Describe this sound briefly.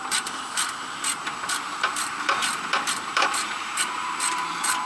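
Sharp, irregular clicks and ticks from hand-tool work on a Briggs & Stratton 11 HP lawn tractor engine.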